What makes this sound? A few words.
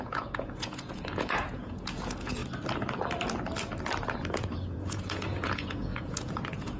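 plastic pouch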